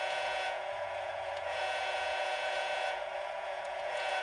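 Digitally sampled diesel air horn from a Bachmann HO-scale ES44AC DCC sound locomotive, sounding continuously as a multi-tone chord through the model's small onboard speaker.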